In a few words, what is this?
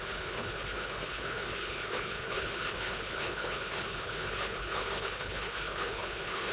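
pencil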